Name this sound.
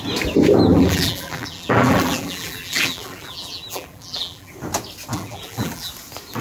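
pigeon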